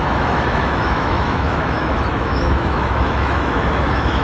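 Steady hum of distant city road traffic, with a deep rumble underneath and a few faint high chirps.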